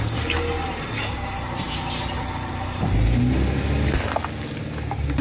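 Car engine running slowly while its tyre rolls over and crushes packaging: a juice box bursting, then a snack tube being flattened, giving scattered cracks and crunches over the steady low engine hum.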